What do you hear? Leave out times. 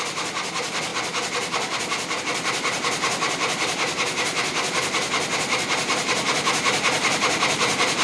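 Sawmill saw cutting through a log.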